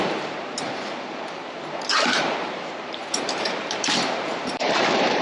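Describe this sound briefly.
A strapped cardboard box being unpacked: irregular sharp snaps and cracks as the plastic packing straps come off and the cardboard flaps are pulled open.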